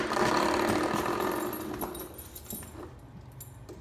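Coiled spring doorstop flicked by a dog and twanging with a rapid buzzing vibration. The buzz starts sharply and dies away over about three seconds.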